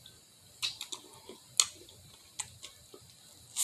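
Close mouth sounds of a person eating shrimp: a scatter of sharp wet clicks and lip smacks while chewing, with a louder smack near the end as fingers go to the mouth.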